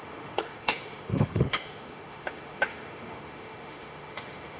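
Metal spoon and chopsticks clicking against bowls and side-dish plates in a scattered run of sharp clinks, busiest between a half and one and a half seconds in, with a dull thump about a second in.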